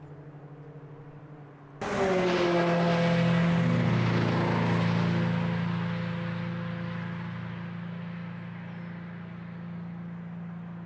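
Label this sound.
car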